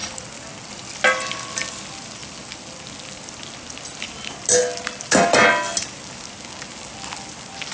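Hot pot broth simmering with a steady low hiss, while noodles are added and a stainless steel bowl clanks against the pot. There is one ringing clank about a second in, then a few louder ringing clanks around five seconds in.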